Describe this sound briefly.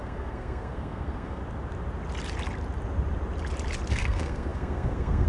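American alligator thrashing a dead pelican's wing in shallow lake water.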